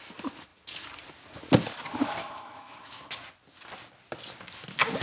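A cardboard parcel being carried and opened: footsteps, a sharp knock about one and a half seconds in, and a burst of rustling cardboard and tape near the end.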